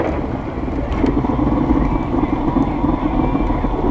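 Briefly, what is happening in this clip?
Ford Explorer driving on a snow-covered road, heard from inside the cabin: a steady engine and tyre rumble.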